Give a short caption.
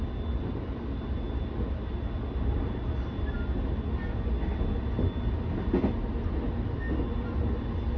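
Running noise inside a passenger car of a JR East E217 series commuter train at speed: a steady rumble of wheels on rail with a faint whine, and now and then a click of the wheels over a rail joint.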